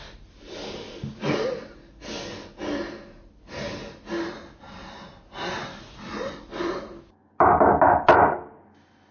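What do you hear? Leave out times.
Interior wooden door sounds: several sharp clicks and knocks of the handle and latch.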